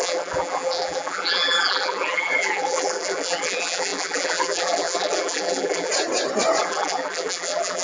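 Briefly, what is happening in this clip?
A squirrel gnawing a small palm nut: a fast run of fine scraping ticks, with birds chirping now and then in the surrounding trees.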